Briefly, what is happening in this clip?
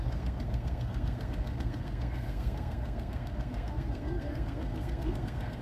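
Tractor diesel engine idling steadily, a low even rumble that holds without revving throughout.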